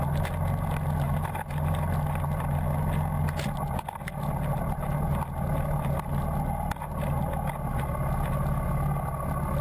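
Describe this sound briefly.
Dirt bike engine running close to the microphone at low, changing revs, the note stepping up and down, with knocks and rattles from riding over rough ground.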